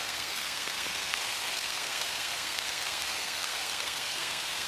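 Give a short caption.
Steady rain falling on woodland leaves and undergrowth, an even hiss that does not let up.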